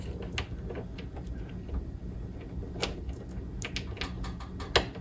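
A few scattered light clicks and ticks as a screw is started by hand on a pinball topper's mounting bracket, fingers turning it into the hole, over a faint steady low hum.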